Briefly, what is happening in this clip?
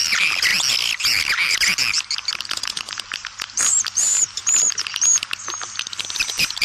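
Swiftlet lure recording of the 'suara inap' (roosting-sound) type, labelled as baby swiftlet calls: a dense, unbroken chatter of high chirps and clicks, the kind of call played to draw swiftlets in to roost.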